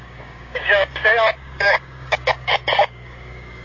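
Off-road vehicle engine idling, a steady low hum, with a voice talking over it for a couple of seconds.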